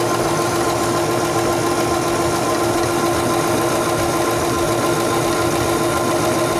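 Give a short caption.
Singer Stylist 7258 computerized sewing machine running at a steady speed, sewing a decorative star stitch: an even mechanical whir.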